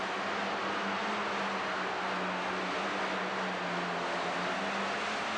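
Pro Stock pulling tractor's turbocharged diesel engine running loud, a steady drone with a dense hiss over it; the engine note sags slightly about halfway through and climbs again near the end.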